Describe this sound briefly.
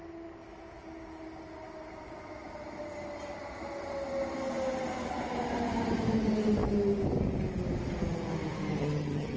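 ÖBB class 4020 electric multiple unit pulling into a station: its whine falls steadily in pitch as the train slows.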